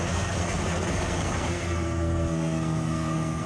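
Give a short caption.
Small boat's outboard motor running under way.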